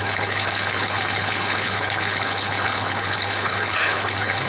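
Large pan of onions, peppers and carrots in oil simmering and bubbling steadily as it cooks down into a base gravy, with fine crackles and spits over a steady low hum. A single sharp click about four seconds in.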